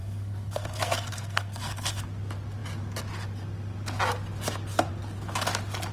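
Small cardboard box being handled and its flip lid opened: dry scraping and rubbing of card in two bouts, with one sharp tap partway through the second, over a steady low hum.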